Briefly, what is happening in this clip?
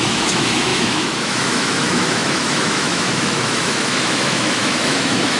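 Steady rushing outdoor noise, even in level, with no distinct events.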